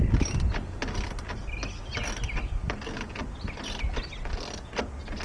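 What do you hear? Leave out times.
Irregular clicking and scraping of hand tools and metal fittings as the rails of a tonneau cover are clamped in at the front of a pickup bed, over a steady low rumble.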